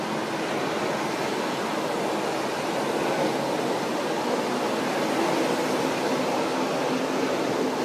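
A São Paulo Metro Line 1 train of stainless-steel cars running past along the platform: a loud, steady rush of wheels on rail that grows slightly louder as the cars go by.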